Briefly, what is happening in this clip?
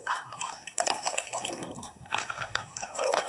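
A small dog crunching dry kibble from a metal bowl, a run of irregular crunches and clicks as it chews.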